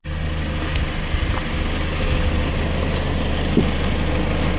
Sound effects > Other mechanisms, engines, machines
clip auto (16)
Auto, Avensis, Toyota